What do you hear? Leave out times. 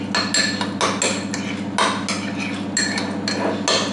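Metal spoon clinking and scraping against a ceramic bowl while a sauce is stirred.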